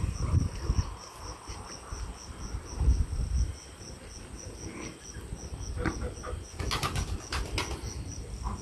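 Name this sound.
cricket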